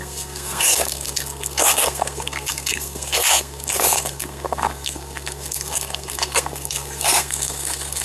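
Close-miked eating sounds of a person biting and chewing soft braised goat leg meat and skin: irregular sticky smacks and crackles, loudest about a half, one and a half and three seconds in.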